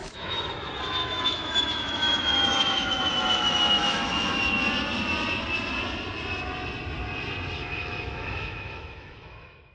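Jet airliner engines running, a loud rushing noise with several whining tones that slide slowly down in pitch, fading out near the end.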